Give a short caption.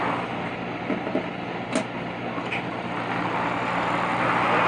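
S gauge model diesel locomotive with an American Models drive running along the track: a steady motor whir and wheels rolling on the rails, with a low hum beneath.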